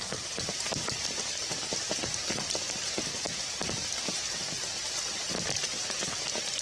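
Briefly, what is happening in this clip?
Steady rain pattering and dripping on leaves and wet ground: a constant hiss full of small drip ticks.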